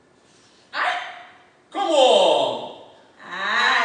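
Singers' voices in a vocal sextet: a short breathy exclamation about a second in, then a voice gliding steeply down in pitch like a sigh, then voices holding a sustained chord rich in overtones from about three and a half seconds in.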